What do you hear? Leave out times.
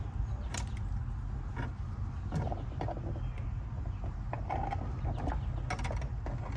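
Scattered sharp clicks and snips of hand wire strippers cutting and stripping electrical cable wires, with the rustle of the wires being handled, over a steady low rumble.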